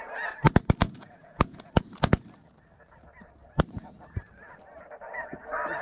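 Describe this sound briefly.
Shotguns from several hunters fire a rapid volley at a passing flock of snow geese.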